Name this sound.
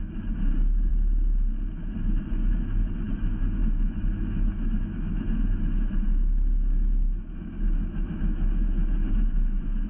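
boat engine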